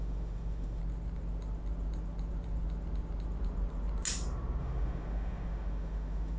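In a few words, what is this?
plastic tool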